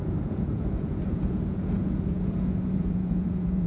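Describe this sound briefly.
Cabin noise of a Boeing 737-800 rolling out on the runway after touchdown: a steady rumble of the tyres and the CFM56 engines.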